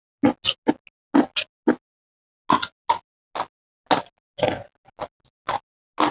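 Close-up mouth sounds of a man eating rice and fish curry by hand: a string of short, wet smacks and chewing clicks, irregular, about two or three a second, with silence between them.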